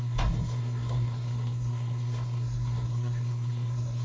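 A sharp click about half a second in, then a faint tick, as hands handle a paper sheet and an alcohol marker, over a steady low hum.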